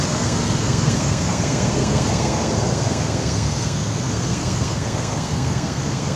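Steady low rumbling background noise with an even hiss above it, easing off slightly toward the end; no separate calls or knocks stand out.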